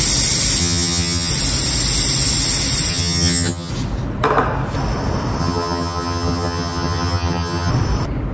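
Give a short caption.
Butane hissing as a refill can is pressed onto the fill valve of a Steinel butane soldering iron.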